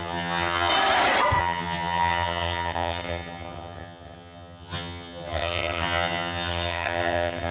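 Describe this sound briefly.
Volleyball game in a gymnasium: players and spectators shouting and cheering, with sharp thuds of the ball being struck and hitting the floor, echoing in the hall.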